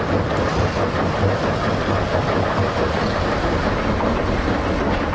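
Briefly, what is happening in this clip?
Metso Lokotrack mobile crushing and screening plant running: a steady mechanical noise of engines, crushers and conveyors, with crushed gravel pouring off a conveyor onto a stockpile.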